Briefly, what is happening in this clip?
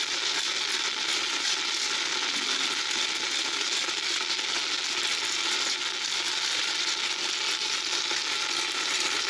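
Diced meat sizzling as it browns in a hot stainless steel pan, stirred with a wooden spoon.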